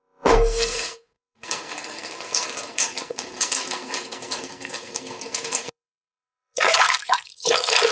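A sharp knock about half a second in, then tap water running into a stainless steel basin for about four seconds. Near the end, two short bursts of gloved hands scrubbing a part in soapy water.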